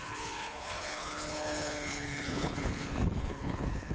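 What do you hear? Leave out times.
Glow engine of a radio-control model airplane running in flight overhead, its pitch wavering up and down.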